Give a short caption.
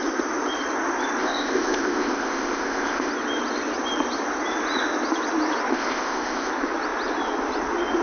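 Tennis ball struck back and forth with rackets.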